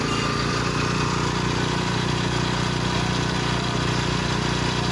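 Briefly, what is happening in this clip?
Small engine running steadily, driving a sugarcane juice crusher through a belt as stalks are fed through its rollers.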